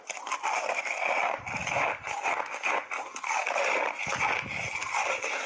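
Chunks of refrozen ice being bitten and crunched in the mouth, picked up close by lapel microphones: a dense run of loud cracks and crackles.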